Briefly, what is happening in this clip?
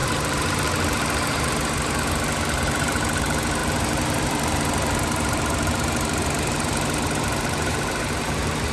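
The 1.4-litre four-cylinder petrol engine of a 2018 Hyundai Accent idling steadily, heard close up over the open engine bay.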